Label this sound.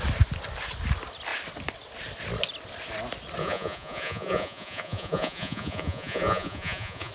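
horse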